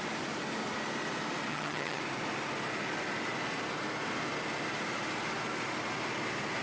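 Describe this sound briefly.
Engine and road noise inside the cab of a heavy vehicle driving on an unpaved road, loud and steady.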